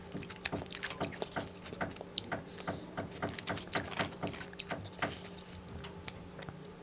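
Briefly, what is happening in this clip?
Close-miked chewing and mouth sounds of a person eating fruit malai, a soft creamy milk dessert, with frequent sharp lip smacks and clicks. A faint steady low hum runs underneath.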